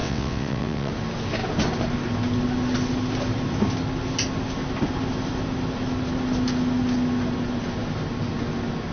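Ride inside an electric trolleybus: a steady hum from the electric drive sets in about one and a half seconds in and fades near the end, over road rumble. A few sharp knocks and rattles come from the body.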